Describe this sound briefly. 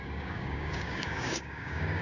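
Volvo and Scania truck tractor units' diesel engines running hard as the trucks pull away together.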